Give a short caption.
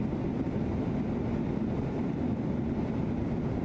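Cabin noise inside an Airbus A340-600 climbing after take-off: the steady roar of its four Rolls-Royce Trent 556 engines and the rushing air.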